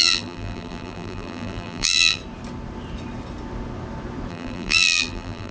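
Blue jay calling three times, each call short (about a third of a second) and loud: one right at the start, one about one and a half seconds in and one about four and a half seconds in.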